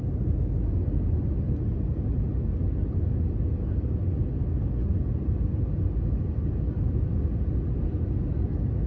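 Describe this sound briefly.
Airbus A321 cabin noise on the approach to landing: a loud, steady rumble of airflow and engines with a faint steady hum, unchanging throughout.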